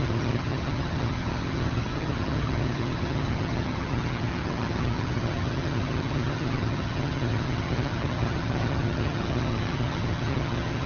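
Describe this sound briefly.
Steady machine hum with several fixed tones and a strong low drone, unchanging throughout.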